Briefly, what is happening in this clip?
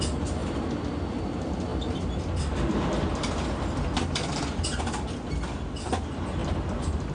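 Container crane's hoist machinery heard from inside the operator's cab: a loud, steady low rumble with constant rattling and clicking and a faint high whine, as the spreader is run down into the ship's hold and back up.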